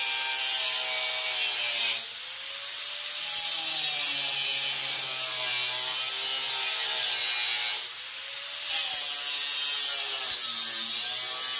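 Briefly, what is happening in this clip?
A steady hiss.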